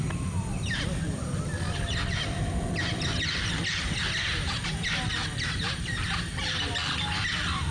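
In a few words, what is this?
birds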